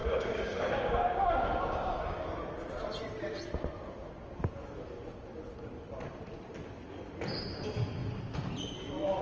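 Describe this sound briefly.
Ball kicks and bounces on a wooden court, with players' shouts, echoing in a large sports hall.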